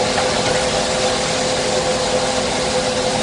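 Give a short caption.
Ground beef sizzling as it browns in a frying pan on a gas burner, a steady hiss over a steady hum.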